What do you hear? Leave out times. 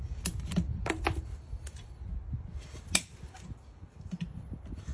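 Farrier's steel hand tools clicking against a horse's steel shoe.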